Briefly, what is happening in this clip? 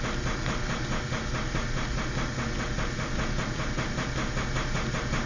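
A steady machine hum with a fast rhythmic pulse.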